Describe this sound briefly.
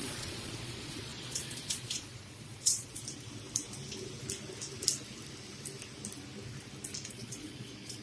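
Rainwater dripping close to the microphone: irregular sharp drops, some louder than others, over a faint low hum.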